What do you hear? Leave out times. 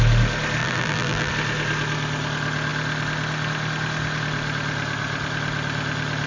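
Ford Focus 2 1.6-litre four-cylinder petrol engine (HWDA) idling steadily.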